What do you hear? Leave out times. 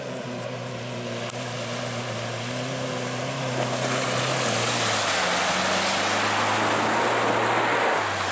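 A car wading through a deep flooded ford toward the microphone: its engine held at steady low revs.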